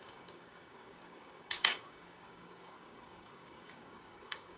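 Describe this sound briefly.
Sharp clicks and taps of small laptop parts being handled during reassembly.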